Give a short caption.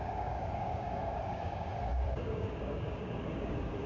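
Taipei Metro train running, heard from inside the car: a steady drone from the motors and wheels on the rails.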